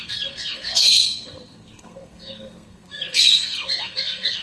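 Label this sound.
parrot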